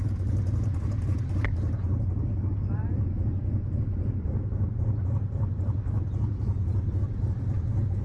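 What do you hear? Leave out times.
Steady low drone of an open-top Jeep driving along a rocky off-road trail: engine and drivetrain running at an even pace, with no revving.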